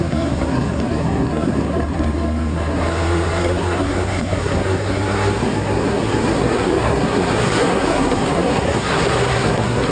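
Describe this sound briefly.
Lotus 61 Formula Ford's four-cylinder engine running hard at racing speed under heavy wind noise.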